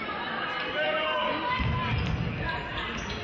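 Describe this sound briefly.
Voices of spectators and players echoing in a school gymnasium during a basketball game.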